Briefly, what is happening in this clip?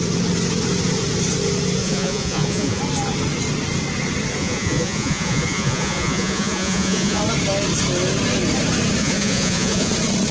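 Voices over a steady, low motor-like hum.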